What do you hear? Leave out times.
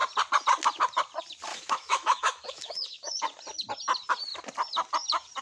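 Chicks cheeping high and thin, over a broody mother hen clucking in fast runs that swell loud several times.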